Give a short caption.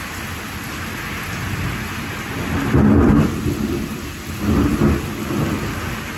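Thunderstorm: steady rain throughout, with thunder rumbling in peals.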